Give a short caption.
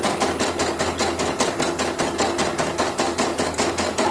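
CNY E900 computerized embroidery machine stitching, a rapid, even run of needle strokes.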